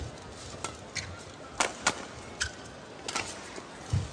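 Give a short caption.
A fast badminton rally.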